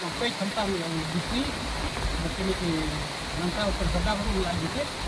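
People talking, unclear, over a loud, steady rushing noise, with low rumbling coming and going from about one and a half seconds in.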